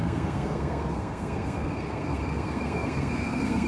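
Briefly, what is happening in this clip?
DART electric multiple unit pulling into the platform and slowing to a stop: a steady rumble of wheels on rail with a thin high squeal.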